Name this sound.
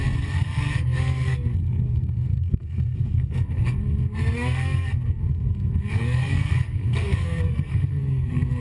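race car engine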